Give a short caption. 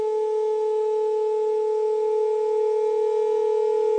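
A loud, steady pure tone from a loudspeaker, at about the pitch of concert A, with fainter overtones. It is aimed at a wine glass to drive it at its resonant frequency.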